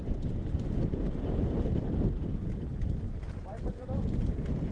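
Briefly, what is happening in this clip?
Wind buffeting a helmet-mounted action camera's microphone while a mountain bike rolls fast down a gravel trail, its tyres crunching over the loose surface.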